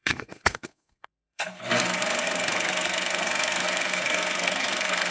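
A few quick clicks, then from about a second and a half in a steady, fast mechanical whirr that starts suddenly and holds even throughout.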